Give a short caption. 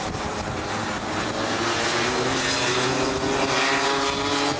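A pack of Rotax 125cc two-stroke racing kart engines revving together as the karts pass close by, several engine notes overlapping and wavering.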